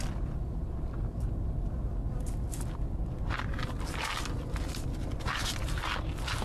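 Footsteps crunching on dry ground outdoors: a few steps, a pause of about three seconds, then a run of steps near the end.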